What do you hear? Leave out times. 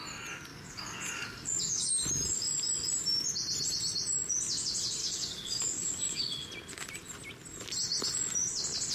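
Woodland birdsong: several songbirds singing and chirping in high phrases.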